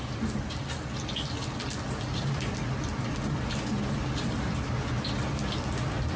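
Sichuan peppercorns crackling and sizzling in hot oil in a carbon-steel wok, with scattered small pops over the steady low rush of the wok burner.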